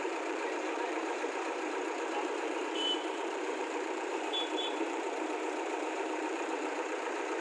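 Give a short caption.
Diesel engine of a Tata 315V backhoe loader running steadily at idle.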